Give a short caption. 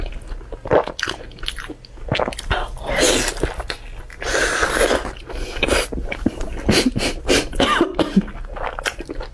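A person biting and chewing braised pork belly close to a clip-on microphone, with many short wet mouth clicks coming irregularly.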